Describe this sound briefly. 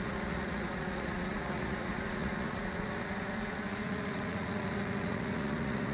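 The electric motors and propellers of a DJI F550 hexacopter humming steadily in flight, picked up by a camera mounted on the frame.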